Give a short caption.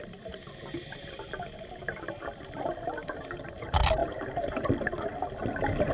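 Underwater scuba breathing: a diver's regulator.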